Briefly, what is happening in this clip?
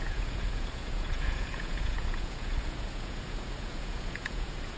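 Steady low rumble of wind on the microphone over faint lapping water, with a few small clicks.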